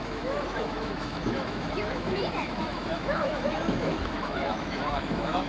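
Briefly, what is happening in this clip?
Several people talking indistinctly over steady outdoor background noise.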